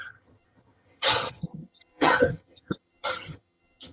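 A man exercising breathes out hard three times, about a second apart: short, noisy huffs of exertion in a workout.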